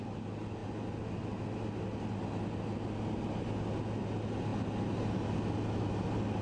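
Engine and rushing air inside the cockpit of an FK 12 Comet biplane in flight: a steady low drone under a broad roar of wind, growing gradually louder.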